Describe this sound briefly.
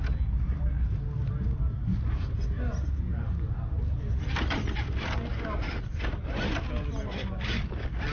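Radio-controlled scale rock crawler's small electric motor and geartrain whining as it crawls over rocks, with scattered short knocks and clicks. People talk in the background.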